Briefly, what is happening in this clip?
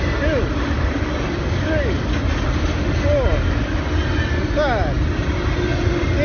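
Norfolk Southern double-stack intermodal freight train rolling steadily past: a constant low rumble of steel wheels on rail.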